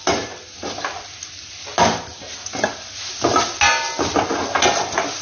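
A spoon stirring and scraping fried onion, chillies, curry leaves and grated coconut in a stainless steel pan, with sharp scrapes and clinks against the metal every second or so over a light sizzle.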